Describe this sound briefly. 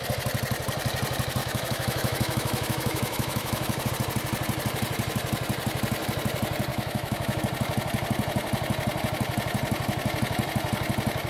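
1938 NSU 501 OSL's overhead-valve single-cylinder engine idling with a steady, even beat. The engine has been repaired and is running well.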